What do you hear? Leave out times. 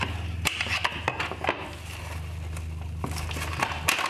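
A screwdriver prying and scraping at the black plastic clips pressed onto the metal mounts of a Tesla Model 3 headlight reflector, a dense run of clicks, scrapes and creaks of hard plastic.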